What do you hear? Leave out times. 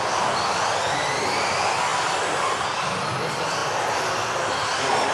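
Several electric RC off-road buggies racing on a carpet track. Their motors give high-pitched whines that rise and fall as they speed up and slow down, over a steady hiss of tyres on the carpet.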